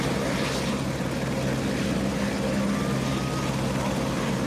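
Medical helicopter running on the ground before lift-off: a steady turbine whine over the fast, even low beat of the rotor blades.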